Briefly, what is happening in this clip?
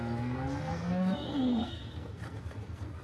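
Cows mooing.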